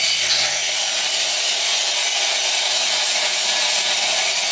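Electric arc welding, a steady crackling hiss.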